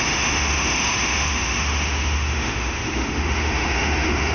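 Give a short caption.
TNT 'Bring The Bang' ground fountain firework spraying sparks with a steady hiss, broken by two long spells of dense titanium crackle.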